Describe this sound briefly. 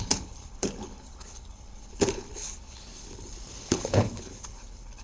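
Scattered light knocks and clatters of a plastic toy doll stroller being handled and pushed by a toddler.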